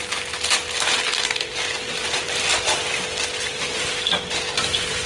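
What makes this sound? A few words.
stir-frying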